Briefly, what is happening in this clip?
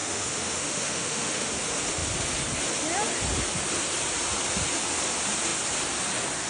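Waterfall pouring steadily: a dense, even rush of falling water with no break.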